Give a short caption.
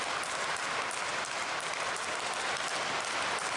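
Continuous, even clatter of clapping mixed with rapid sharp racket strikes on a tethered speedball ball.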